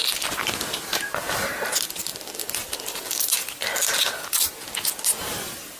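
Shell of a raw red prawn being cracked and peeled off by hand: a run of small irregular crackles and tearing clicks, a little louder past the middle and dying away near the end.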